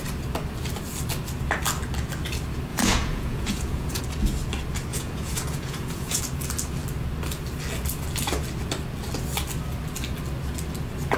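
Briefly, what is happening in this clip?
Sparse light clicks and taps from handling things at a desk.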